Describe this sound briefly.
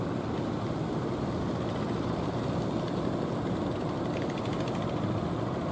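Fishing boat engine running steadily, heard across the water.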